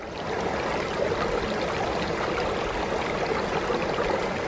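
Small, shallow stream running and trickling over rocks: a steady rush of water that fades in over the first half second.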